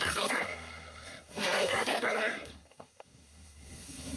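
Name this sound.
trapped animal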